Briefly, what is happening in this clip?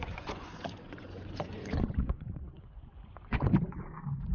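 Wind and water noise on a small fishing boat at sea over a low steady hum.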